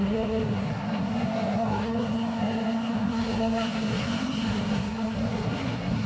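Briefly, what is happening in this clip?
New Holland self-propelled forage harvester running steadily at work: a continuous heavy machine drone.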